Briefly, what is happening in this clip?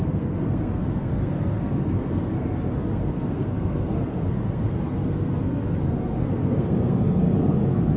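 Steady cabin noise of a Boeing 767-300 in cruise: a low rumble of engines and airflow heard from inside the passenger cabin.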